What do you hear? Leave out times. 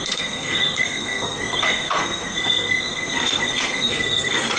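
Aluminium foil crinkling, with light scattered clicks and rustles as sliced vegetables and herbs are pressed onto a fish lying on the foil, over a steady high-pitched whine.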